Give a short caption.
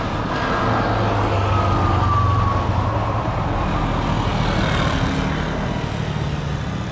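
Road traffic.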